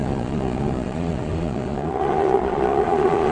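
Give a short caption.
Seoul Subway Line 2 train running at speed over a river bridge, heard from inside the car as a steady low rumble.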